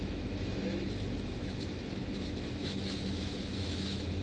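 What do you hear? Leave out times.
Wall-mounted air-conditioning units running with a steady electrical hum and fan noise.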